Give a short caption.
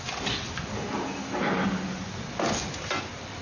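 Scraping and metallic knocking of hand tools working ash and clinker in the ash pit beside a steam locomotive being serviced on shed. There are a few short harsh scrapes and several sharp knocks, over a low rumble.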